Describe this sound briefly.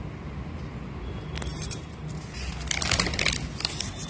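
Notebook pages being turned by hand.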